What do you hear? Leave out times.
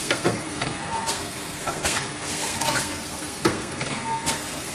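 Automatic block-bottom paper bag packing machine running: a series of sharp mechanical clicks and knocks from its moving parts over a steady machine hum.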